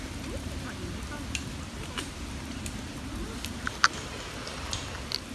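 Firewood crackling in a small camp fire stand, with scattered sharp pops, the loudest about four seconds in.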